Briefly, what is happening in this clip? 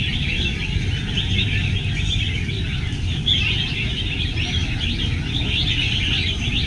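Many red-whiskered bulbuls singing at once in a dense, overlapping chorus of quick chirps and warbles, over a steady low rumble.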